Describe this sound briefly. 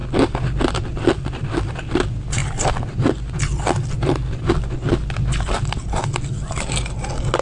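Hard ice cubes being bitten and chewed close to the microphone.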